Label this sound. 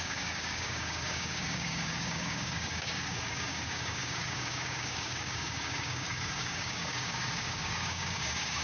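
tractor engine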